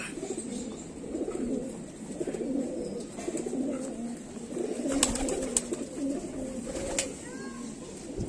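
Sialkoti pigeons cooing continuously in a loft, several birds' low, wavering coos overlapping. A few sharp clicks or taps come in the second half.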